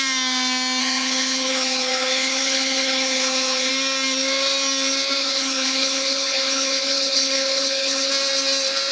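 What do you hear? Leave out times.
Renovator 250-watt oscillating multi-tool cutting into an old wooden board with a semi-circular blade: a loud, steady high buzz with a hiss of the blade in the wood. Its pitch sags briefly a couple of times as the blade bites.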